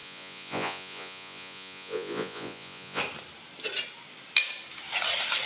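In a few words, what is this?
wok stir-frying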